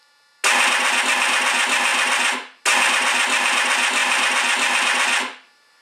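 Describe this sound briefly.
Simulated machine-gun fire from an MR RC Sounds V4 sound module, played through the speaker in a model P-51B.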